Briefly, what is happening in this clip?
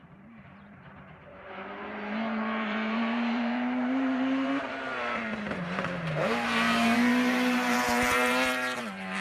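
Hill-climb race car engine revving hard up the course, its pitch climbing and dropping again and again with gear changes and lifts for the bends.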